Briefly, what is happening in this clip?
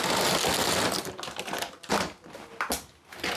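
A new plastic bag of dry dog food being torn open and handled, crinkling and crackling, while kibble is poured into a bowl.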